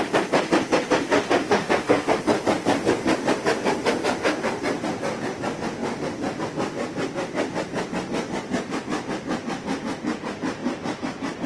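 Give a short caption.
NSWGR C35 class steam locomotive 3526 passing.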